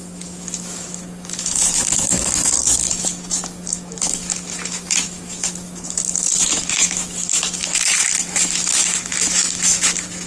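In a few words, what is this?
plastic wrap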